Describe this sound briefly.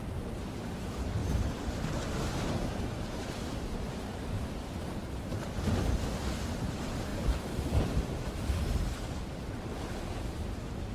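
Wind buffeting the microphone.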